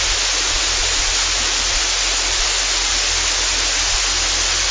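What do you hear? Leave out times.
Constant loud static hiss with a low hum underneath, unchanging throughout; no puppy sounds or other events stand out above it.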